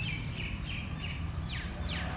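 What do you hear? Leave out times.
Sparrows chirping.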